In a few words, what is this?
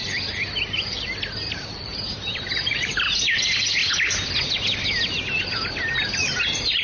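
birds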